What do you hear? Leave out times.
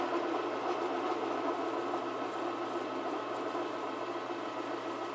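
Metal lathe parting off a spinning metal bar with a cutoff blade at a higher spindle speed and faster feed.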